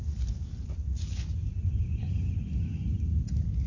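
Plant stems being trimmed back by hand, with a few short sharp clicks or snaps and some rustling, over a steady low rumble.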